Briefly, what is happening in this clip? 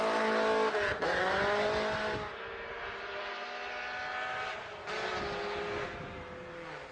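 Hill-climb race car engines revving hard, climbing in pitch through each gear with sharp drops at the gear changes, several times over. The loudness swells and fades as cars pass.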